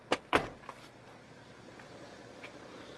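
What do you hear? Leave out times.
Sharp knocks and clicks from a BMW X5's doors being shut and opened.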